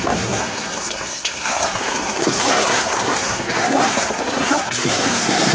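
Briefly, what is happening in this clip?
Shallow seawater sloshing and lapping around someone wading through it barefoot, with small splashes from the steps.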